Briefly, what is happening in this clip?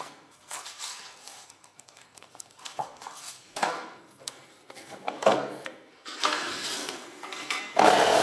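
Handling noise from loose vacuum-cleaner parts: plastic nozzles, a metal extension tube and a dust-bag pack knocked, clacked and shuffled against a tiled floor in irregular bursts.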